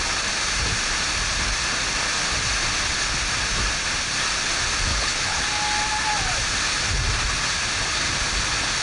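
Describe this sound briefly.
Steady, even rush of a waterfall more than 40 m high pouring onto rock and into its plunge pool.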